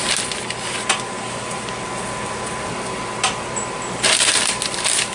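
Plastic bag crinkling and rustling as a hand digs into flour and pulls out pieces: a few short crinkles, then a longer, louder rustle near the end.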